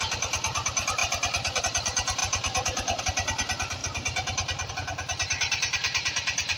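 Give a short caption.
Walking tractor engine running steadily under load as it pulls a disc plough through the soil, with a rapid, even firing beat.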